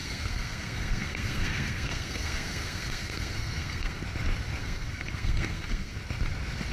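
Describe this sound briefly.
Wind buffeting the microphone with a low rumble, over Lake Ontario waves washing and splashing against the breakwall's boulders. Scattered short scuffs of footsteps on concrete come through now and then.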